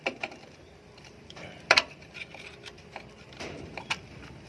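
Scattered metal clicks and taps as a stuck rear drum-brake wheel cylinder is worked apart with a screwdriver and fingers. One sharper knock about two seconds in and another just after four seconds.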